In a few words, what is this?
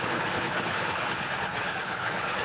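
motorcycle engine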